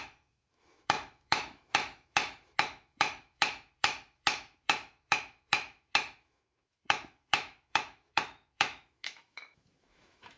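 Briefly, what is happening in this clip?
Blacksmith's hand hammer striking red-hot steel on an anvil, drawing out a tapered hook tail.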